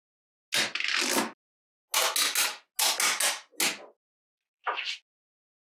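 Magnetic balls clicking and rattling against each other as a sheet of them is slid off a card and snapped onto the model, in five short bursts of sharp clicks with silence between.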